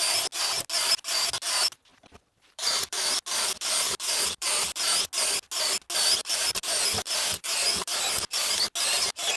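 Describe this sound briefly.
Hercules HC91K1 cordless compact drill in its low-speed, high-torque first gear, boring holes through a wooden board with a spiral wood bit.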